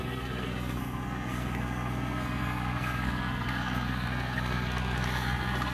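Belarus 805 tractor's diesel engine running steadily as it pulls a loaded trailer, growing slightly louder as it comes closer.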